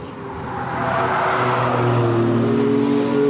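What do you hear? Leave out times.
Mercedes-AMG One's turbocharged 1.6-litre V6 accelerating toward and past the microphone, growing louder with its engine note climbing in pitch.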